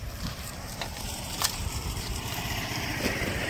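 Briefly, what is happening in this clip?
Wind rumbling on the microphone.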